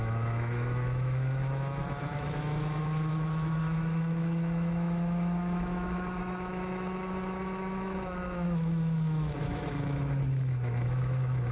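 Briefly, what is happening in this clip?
Racing kart's two-stroke engine heard onboard at full throttle, its pitch dropping several times as the kart brakes into corners and climbing again as it accelerates out.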